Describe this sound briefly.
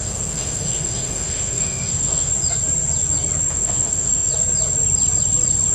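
Steady high-pitched insect drone, one unbroken tone, over a low outdoor rumble.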